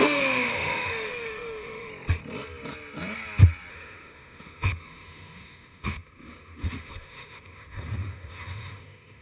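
Motocross dirt bike engine giving a quick rev, then its note falling and fading as it winds down and moves off, with more bike engine sound further away later. Several sharp knocks sound over it, the loudest about three and a half seconds in.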